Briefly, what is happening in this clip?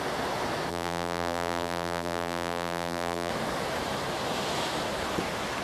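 Ocean surf washing and breaking over a rocky shoreline, a steady rush, with wind buffeting the microphone.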